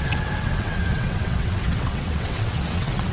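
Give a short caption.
Outdoor background noise.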